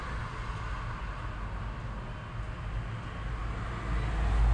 Someone singing opera and street traffic
Barcelona, Spain